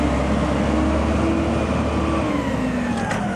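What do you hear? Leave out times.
Automated side-loader garbage truck working its hydraulic arm.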